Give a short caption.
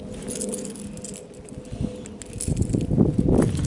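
Small metallic clicks and rattles as a minnow lure is handled and clipped onto the line's snap by hand, with a busier stretch of rustling and knocks late on. A faint steady hum sits underneath.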